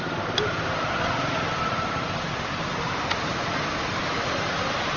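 Steady road traffic noise from a nearby road, with two brief sharp clicks, about half a second and about three seconds in.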